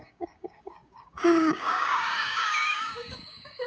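A woman laughing hard. First come short, quick breathy pulses of laughter, then about one and a half seconds in a loud, high-pitched outburst that lasts over a second. It trails off into a few weaker gasps.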